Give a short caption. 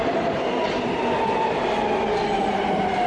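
SEPTA ADtranz M4 subway-elevated train running through a station over steady rail rumble and wheel clatter.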